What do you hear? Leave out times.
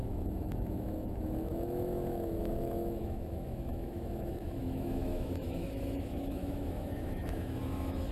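2009 Ford Mustang GT's 4.6-litre V8 engine running hard on a race track, its note rising and falling again and again with the throttle through the corners.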